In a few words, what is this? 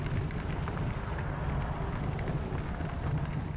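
wheels on gravel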